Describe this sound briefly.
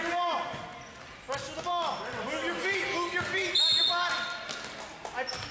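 A basketball bouncing and dribbling on a gym floor, with sharp knocks echoing in a large hall.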